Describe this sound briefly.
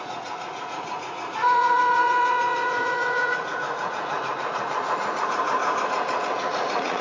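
Model Irish 141 class diesel's DCC sound decoder playing an EMD 567 diesel engine sound through a bass-enhanced speaker, mixed with the model's running noise as it passes with wagons.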